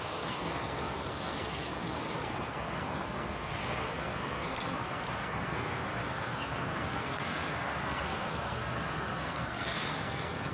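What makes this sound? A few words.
ambience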